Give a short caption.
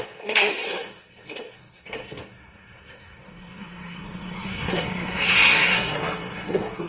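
Steel bars clanking and scraping as they are handled and slid across the metal base of a chop saw.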